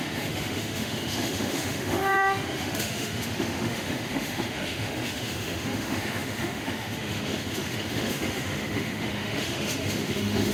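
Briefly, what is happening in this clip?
Passenger coaches of a diesel-hauled train rolling past, a steady rumble of wheels running on the rails.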